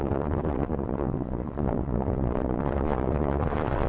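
Wind buffeting the microphone through an open car window at speed, over steady road and engine noise.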